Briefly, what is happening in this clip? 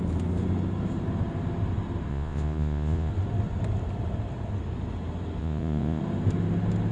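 SN95 Ford Mustang's engine pulling through the gears, heard from inside the cabin.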